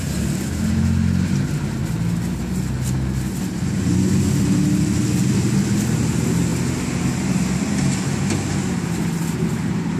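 Traffic on a street: a low engine and tyre rumble from passing cars, swelling about half a second in and again for a few seconds near the middle.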